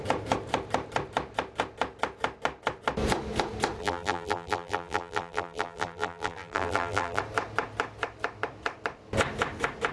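Chef's knife slicing red onion on a wooden cutting board, a quick even run of cuts about five a second, each stroke knocking the blade against the board.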